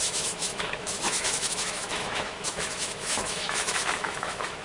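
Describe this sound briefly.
Small plastic scrub brush scrubbing the housing of an electric wood planer in soapy water, a continuous run of quick, irregular scratchy strokes.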